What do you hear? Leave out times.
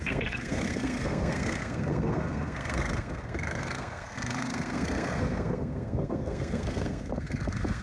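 Kawasaki Bayou KLF400 ATV's single-cylinder four-stroke engine running as the quad is ridden, rising and falling in level, mixed with heavy wind buffeting on the microphone.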